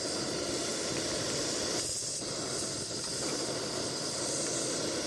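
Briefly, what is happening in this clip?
MSR PocketRocket canister stove.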